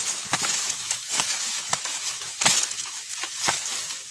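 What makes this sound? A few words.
digging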